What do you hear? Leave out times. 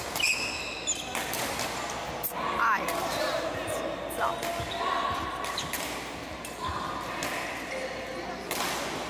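Badminton rallies: repeated sharp racket strikes on the shuttlecock and short shoe squeaks on the court floor, over steady background chatter.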